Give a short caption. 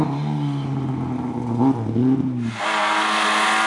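Lada 2105 rally car's four-cylinder engine driven at full throttle, its note climbing and dropping repeatedly with gear changes and lifts for the corners.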